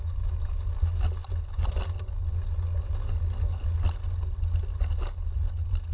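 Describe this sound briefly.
Loud, steady low rumble of a handlebar-mounted camera on a cyclocross bike riding over bumpy grass, from wind and frame vibration on the microphone. A few sharp clicks and rattles come through as the bike hits bumps.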